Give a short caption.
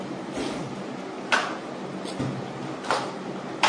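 Scattered sharp knocks and clinks, about eight of them, from steel tableware and a plastic toy truck being handled on a tiled floor.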